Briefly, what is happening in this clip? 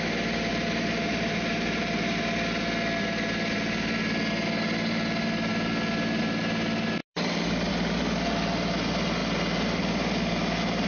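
New Holland TC18 compact tractor's three-cylinder diesel engine running steadily.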